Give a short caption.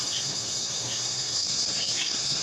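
A steady high insect drone.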